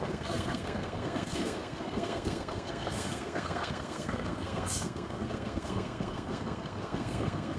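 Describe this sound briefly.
Passenger train running on the track, heard from an open coach doorway.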